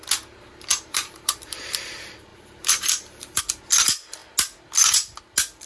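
Steyr M9-A1 pistol being function-checked after reassembly: a series of sharp metallic clicks and clacks as the slide is worked and the striker is dry-fired, several of them in quick pairs.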